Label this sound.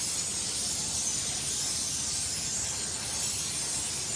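bakery machinery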